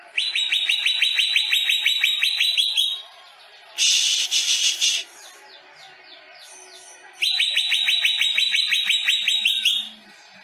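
Caged cucak ijo (green leafbird) singing two long runs of rapid, evenly repeated notes, about eight a second, with a short, harsher, higher burst between them.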